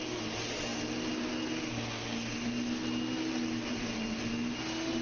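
Hoover Commercial Empower upright vacuum cleaner running steadily on carpet: a motor hum with a thin high whine over the rush of air.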